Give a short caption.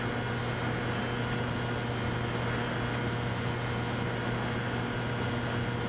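Finwing Sabre RC airplane's electric motor and propeller running at a steady throttle, heard from a camera mounted on the plane: a constant hum with overtones over steady wind rush.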